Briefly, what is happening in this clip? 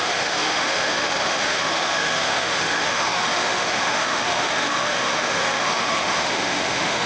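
Fiber cement board sanding and edging line running: a loud, steady machinery din with several faint steady whines in it.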